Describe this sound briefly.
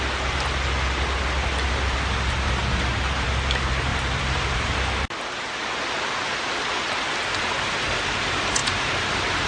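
Steady rushing hiss with a few faint clicks.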